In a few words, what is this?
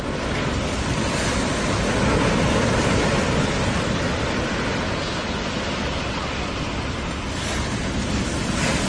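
wind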